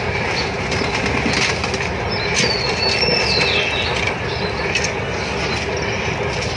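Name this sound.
bird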